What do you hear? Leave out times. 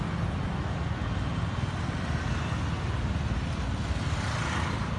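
City road traffic: a steady rumble of motorcycles and cars passing on a wide multi-lane road.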